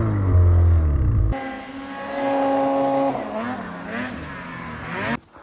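Ski-Doo Freeride 154 Turbo snowmobile's two-stroke engine running under way, a deep drone that cuts off abruptly a little under one and a half seconds in. After it comes a higher, steadier engine tone that wavers up and down in pitch.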